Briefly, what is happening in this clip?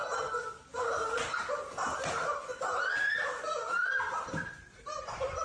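Squeals, shrieks and laughter from people dodging a blindfolded swinger, with rubber screaming-chicken toys squawking, and a few sharp slaps as the striker lands.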